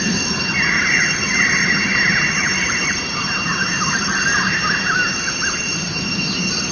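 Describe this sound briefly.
Rooster crowing several times, the crows drawn out, over a steady chirring of insects.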